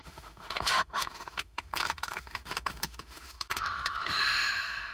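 Plastic snack packet crinkling and crackling in short bursts as it is handled and torn open. For the last second and a half a steady, drawn-out high-pitched vocal sound holds.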